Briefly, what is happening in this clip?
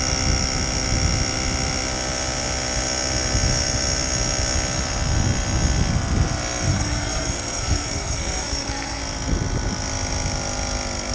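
1969 Solex 3800 moped's small 49 cc two-stroke engine running under way with a steady buzz.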